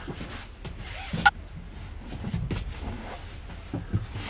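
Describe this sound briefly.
Scattered handling sounds as a person moves about and settles at a table: light rustles and small knocks.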